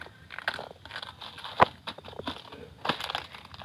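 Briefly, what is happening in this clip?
A plastic snack bag crinkling in a hand as dry food pellets are shaken out onto concrete, mixed with a cat crunching the pellets.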